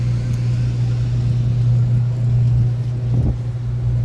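Steady, loud low hum of a moored boat's running machinery.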